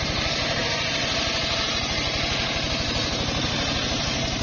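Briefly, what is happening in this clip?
Homemade engine-driven circular sawbench running under load, its large blade ripping mahogany logs lengthwise: a steady engine drone under the hissing noise of the blade cutting through the wood.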